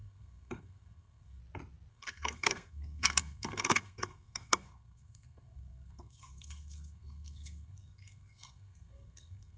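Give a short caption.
Handling noise close to the microphone as the air rifle and its scope-mounted camera are moved and re-aimed.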